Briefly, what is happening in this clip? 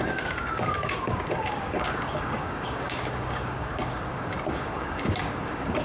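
Irregular sharp plastic clicks and taps as a multi-pin wiring connector is squeezed and worked loose from a car's power-window switch panel.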